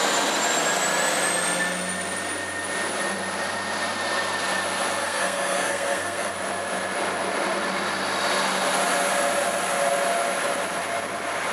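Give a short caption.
Class 175 diesel multiple unit running under power at the platform.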